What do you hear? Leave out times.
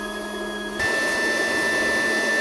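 The small air blower and electric fluid pump of a homemade fog machine running steadily: a constant motor hum with a whoosh of air.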